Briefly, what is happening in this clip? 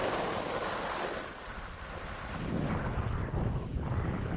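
Wind buffeting the microphone during a fast run down a groomed ski slope, with the hiss and scrape of edges on the snow swelling and easing with each turn.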